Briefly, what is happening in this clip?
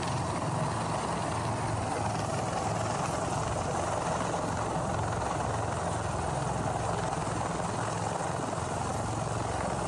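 Rescue helicopter hovering close overhead during a winch hoist: a loud, steady rotor and turbine noise with a constant low hum.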